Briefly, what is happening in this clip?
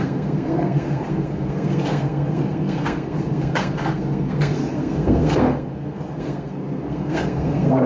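Household kitchen clatter: scattered clicks and small knocks over a steady low hum.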